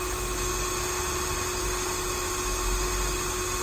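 Steady hiss and electrical hum with several faint constant whining tones, the background noise of the narration recording.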